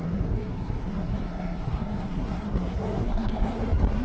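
Motorcycle engine pulling steadily, its pitch slowly rising as the bike accelerates, under heavy wind rumble on the helmet-mounted camera's microphone.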